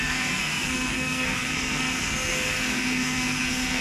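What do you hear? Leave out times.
CNC fabric knife-cutting machine running: a steady mechanical drone, with faint motor tones that come and go as the cutting head travels over the fabric.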